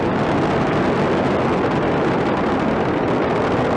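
Space Shuttle rocket engines roaring during ascent, the solid rocket boosters and main engines at full thrust: a steady, dense rumbling noise with no breaks.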